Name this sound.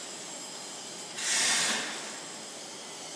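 blow molding machine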